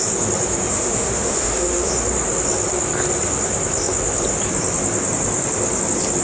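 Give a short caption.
Crickets trilling in one steady high-pitched band throughout.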